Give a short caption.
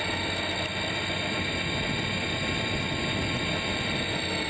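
Motorcycle engine heard from a camera mounted low on the bike while riding, its pitch rising and falling several times as the rider accelerates, shifts and slows, over steady wind and road rush.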